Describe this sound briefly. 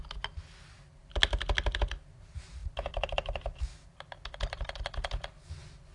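Typing on a stock, unlubricated HHKB Pro 2 keyboard with Topre switches.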